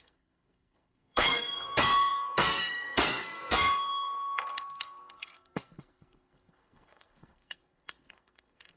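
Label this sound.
pistol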